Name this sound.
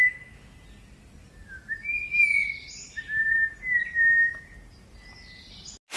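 bird, stream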